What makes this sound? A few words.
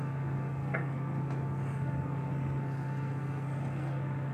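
ship engine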